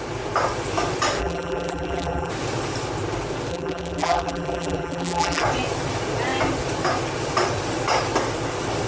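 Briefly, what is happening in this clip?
Wooden spoon stirring onions in hot oil in a frying pan, scraping and knocking sharply against the pan, with the onions frying.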